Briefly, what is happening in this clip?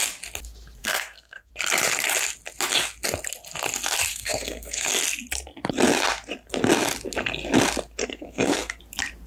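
Close-miked biting and chewing of crunchy sweets, a rapid run of crunches with short pauses; it opens with bites of cotton candy on a stick under a hard, glassy sugar glaze.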